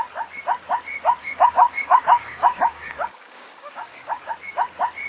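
Zebra calling: a rapid series of short, high barking yelps, about four or five a second, broken by a pause of about a second past the middle before the yelping starts again.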